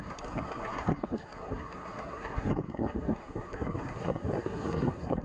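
Handling noise: a gloved hand rubbing and knocking against the bike-mounted camera, irregular scrapes and bumps over a steady hiss of wind and road noise from riding.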